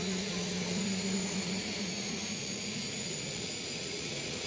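Radio-controlled model jet engine running as the model taxis, with a steady rushing noise and a thin high whine that slowly rises in pitch. A lower engine tone fades out about two and a half seconds in.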